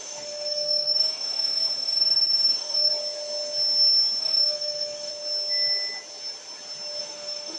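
Canister vacuum cleaner running steadily while its floor nozzle is worked over a carpet: a steady high whine and a lower hum over the rush of air.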